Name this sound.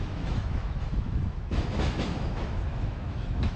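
subway train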